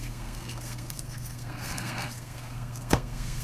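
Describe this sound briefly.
Sleeved trading cards in rigid plastic top-loaders being handled and slid against one another.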